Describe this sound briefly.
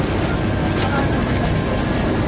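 A boat's engine runs with wind buffeting the microphone, a steady low hum under a noisy rush.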